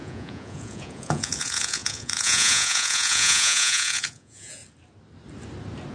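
Small round desiccant beads pouring out of a cut-open copper tube, a refrigeration filter drier, into a plastic cup. A few scattered clicks come first, then a dense rattling stream for about two seconds that cuts off suddenly.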